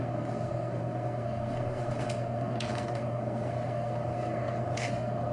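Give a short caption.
Stiff poster paper being lifted and turned over on an easel, giving a few brief rustles, over a steady hum.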